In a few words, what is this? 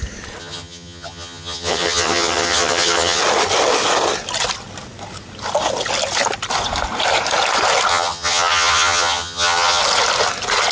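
water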